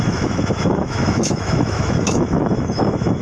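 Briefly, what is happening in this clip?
Diesel locomotive engine running close by, a steady heavy rumble, as the locomotive is uncoupled from a flat wagon.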